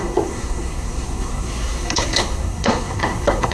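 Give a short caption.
Irregular small metallic clicks, taps and scrapes from a screwdriver working on a brass deadbolt and doorknob lock hardware, coming in clusters with short gaps between.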